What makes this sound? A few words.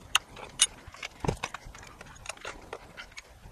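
milling machine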